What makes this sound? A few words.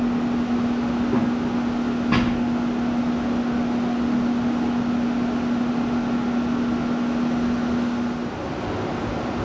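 angle grinder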